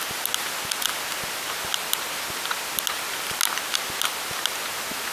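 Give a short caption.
Playing cards being handled on a tabletop: a scatter of sharp, irregular clicks and light taps as the cards snap and knock against each other and the table.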